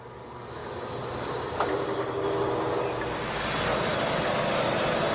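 High-pressure sewer jetting and vacuum truck's engine and pump running, a steady low drone that grows louder over the first couple of seconds, with a steady-pitched hum joining in about two seconds in.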